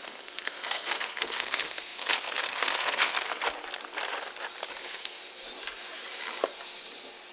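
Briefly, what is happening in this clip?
A cereal box crinkling and being scratched as a cat bats and claws at it.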